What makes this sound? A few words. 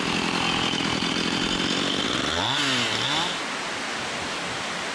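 chainsaw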